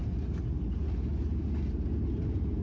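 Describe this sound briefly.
Cabin rumble of a Boeing 737-900ER with CFM56-7B engines on short final.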